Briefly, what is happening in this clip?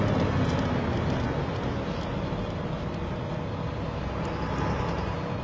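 Steady engine and road noise of riding through heavy traffic beside trucks.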